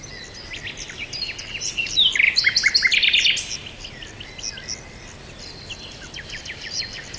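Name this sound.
songbird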